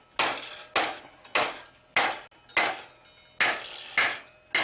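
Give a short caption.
Hand hammer striking a red-hot quarter-inch flat steel bar clamped in a bench vise, bending its ears down over the jaws to form a saddle cutting plate.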